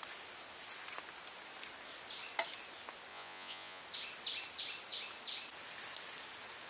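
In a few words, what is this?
insect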